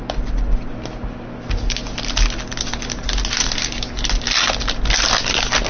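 Foil wrapper of a Panini Prizm basketball card pack being torn open and crinkled, a run of crackly rustling from about one and a half seconds in that is loudest near the end, after a few light clicks of cards being handled.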